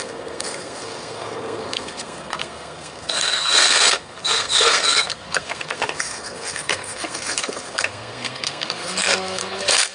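Hand tools clinking and rattling against metal engine parts. There is a brief noisy burst about three and a half seconds in, and near the end a hum that rises in pitch and then holds steady.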